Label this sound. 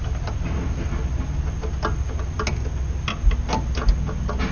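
bolt and spanner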